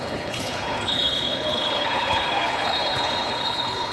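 Basketball game sound in a gym: a steady din of players and crowd with a ball bouncing. From about half a second in come drawn-out high squeaks, typical of sneakers on the court.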